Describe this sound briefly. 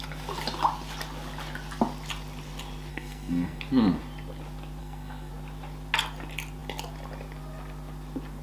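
Close-up mouth sounds of people eating fufu and okra soup with their hands: scattered short wet smacks and clicks of chewing and finger-licking, over a steady low hum.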